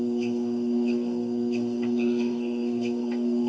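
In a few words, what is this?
treadmill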